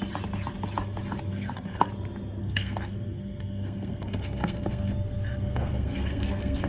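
A metal spoon stirring a wet egg and grated-potato batter in a stainless steel bowl: light scraping and frequent small clicks of spoon against steel, with two sharper clinks about one and a half and two and a half seconds in.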